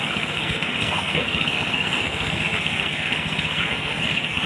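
Diesel-driven mobile corn sheller running steadily under load. The engine beats fast and evenly beneath a continuous hiss from the threshing drum as corn is fed in.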